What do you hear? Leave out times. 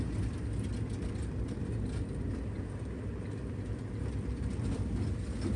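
Toyota ambulance driving on an unpaved dirt road, heard from inside the cab.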